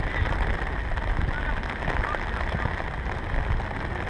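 Steady rain, with many small drops ticking close to the microphone over a low rumble.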